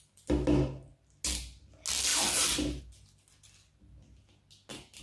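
Plastic wrapping being peeled and torn off an L.O.L. Surprise toy ball: two short crinkling tears, then a longer tearing rasp about two seconds in lasting around a second, and a few faint crinkles near the end.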